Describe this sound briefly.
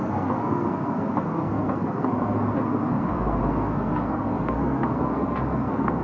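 Steady road-traffic noise from cars driving past.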